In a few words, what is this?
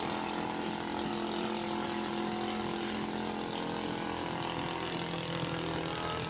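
boat engine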